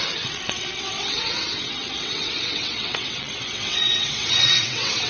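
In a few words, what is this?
toy drone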